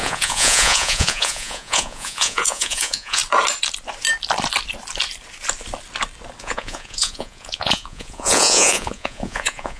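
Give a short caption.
A person eating close to the microphone: wet chewing with many small clicks and smacks, broken by four long slurps of noodles spread through.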